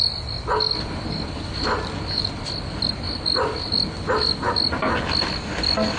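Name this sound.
cricket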